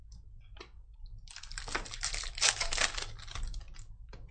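Hands handling Panini Spectra trading cards and their packaging. A few light clicks are followed, about one and a half seconds in, by roughly two seconds of dense crinkling and scraping, then more light clicks.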